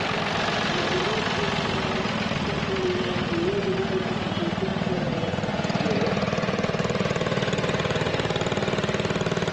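A Ford 4000 tractor's engine running as it drives past, then, from about five and a half seconds in, a Bolens garden tractor's small engine running close by with a fast, even pulse.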